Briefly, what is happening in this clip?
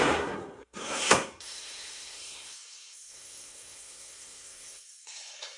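Two loud clattering crashes of sheet steel on a steel bench.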